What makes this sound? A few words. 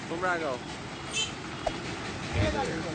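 street ambience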